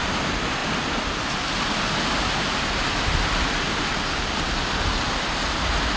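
Wind and small waves washing onto a sandy shore: a steady rushing noise with an uneven low rumble of wind on the microphone.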